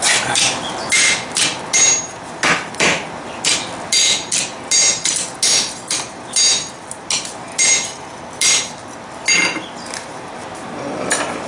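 Hand hammer striking a hot steel plate on an anvil, about two ringing blows a second, flattening the plate's bark-textured side. The blows stop about nine and a half seconds in and are followed by a short clatter.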